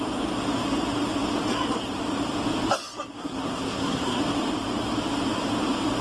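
Steady cabin noise inside a Boeing 757-300 airliner descending on approach: a constant hum under rushing airflow. About two and a half seconds in there is a single sharp click, and the noise drops out briefly before returning.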